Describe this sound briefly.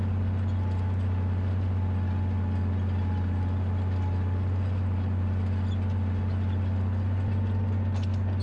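Tractor engine running steadily under load as it pulls an International Harvester six-disc plough through the soil: a constant low drone that does not change.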